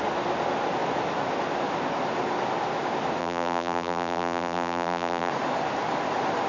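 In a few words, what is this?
truck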